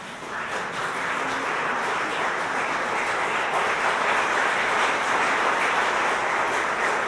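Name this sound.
audience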